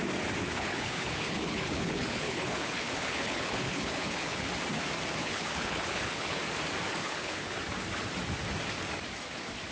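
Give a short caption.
Steady rain falling on trees and bare ground.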